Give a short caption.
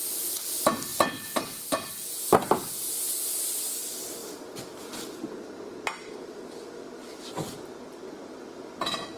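Plasma cutter hissing as it cuts a hole through steel square tubing.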